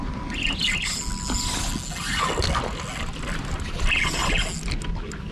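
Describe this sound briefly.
Close handling noise: rustling clothing with irregular small clicks and knocks from fishing tackle being worked by hand.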